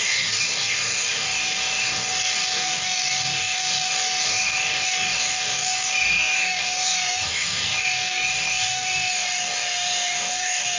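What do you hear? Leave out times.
Angle grinder with a cutting disc slicing through a steel bar: a high motor whine that sags in pitch while the disc bites and climbs back each time it is eased off, several times.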